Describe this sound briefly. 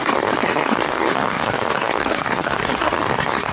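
Steady rain falling: a dense, even hiss of many small drops, fairly loud and without pause.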